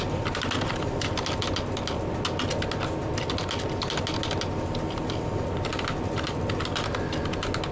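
Typing on a computer keyboard: faint, irregular key clicks, some in quick little clusters.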